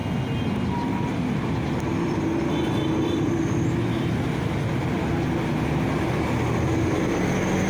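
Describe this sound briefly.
Steady street traffic noise: motorcycle and car engines running and passing, with people's voices in the background.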